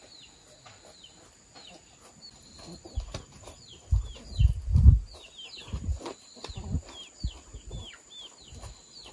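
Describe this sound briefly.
Chickens clucking and calling, with many short high calls all through.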